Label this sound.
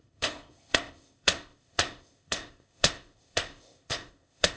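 hammer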